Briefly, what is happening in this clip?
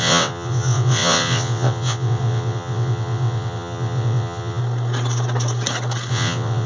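Industrial sewing machine stitching a hem in short runs over a steady low hum.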